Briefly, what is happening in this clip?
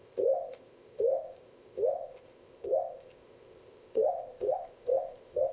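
A man making water-drop sounds with his mouth.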